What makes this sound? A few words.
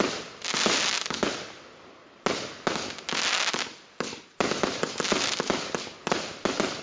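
fireworks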